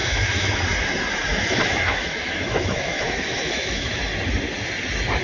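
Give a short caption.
Steady rushing roar of the Airbus A330's jet engines, with wind buffeting the microphone in irregular low gusts throughout.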